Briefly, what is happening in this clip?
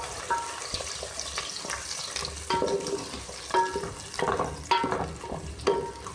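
Freshly added sliced onions sizzling in hot oil in a metal pot while a wooden spoon stirs them.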